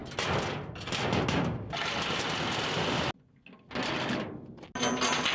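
Steel tie-down chains rattling and clanking as they are handled and pulled off a steel trailer deck. The rattling comes in bursts, with a brief pause about three seconds in, and the last burst has a bright metallic ring.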